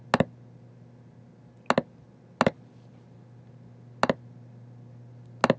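Computer mouse clicking: five separate short clicks, each a quick double snap of press and release, roughly a second or so apart, against near silence.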